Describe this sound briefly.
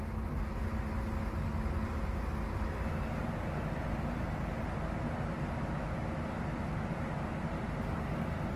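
Scania DC09 five-cylinder diesel and drivetrain of a city bus running under way, heard from inside the passenger cabin with road noise. The engine note rises and falls a few times.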